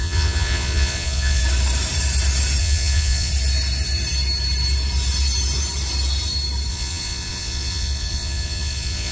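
Freight train's covered hopper cars rolling past close by: a steady low rumble of wheels on rail, with thin high squeals from the wheels above it. The rumble eases a little in the second half.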